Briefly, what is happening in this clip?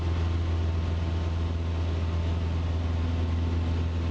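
Cessna 150's four-cylinder Continental O-200 engine and propeller droning steadily in flight, heard from inside the cabin.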